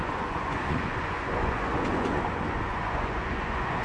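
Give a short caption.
Steady road and traffic noise, with wind rumbling on the microphone of a rider moving along on an electric unicycle.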